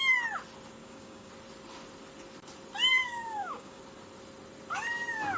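A kitten meowing three times, a high call that rises and falls in pitch: one at the start, one about three seconds in and a shorter one near the end.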